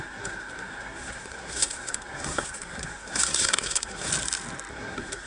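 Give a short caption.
Vacuum cleaner running with a crevice tool on carpet, a steady motor whine under repeated bursts of crackling and rattling as fluff and small debris are sucked up the wand.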